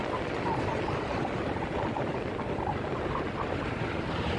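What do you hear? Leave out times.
Wind rushing over the microphone of a moving motorbike, over the road and traffic noise of a busy street.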